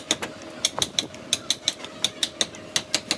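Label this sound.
mallet and chisel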